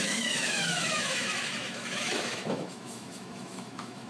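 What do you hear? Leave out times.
Remote control toy car's small electric motor whirring in three spells, its whine sliding up and down in pitch as it speeds up and slows down, with a few sharp clicks and knocks between runs.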